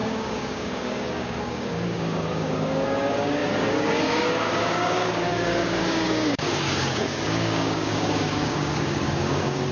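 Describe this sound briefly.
Several racing motorcycle engines running hard at high revs on a circuit straight, their pitch overlapping, climbing as the bikes accelerate and dropping as they go by.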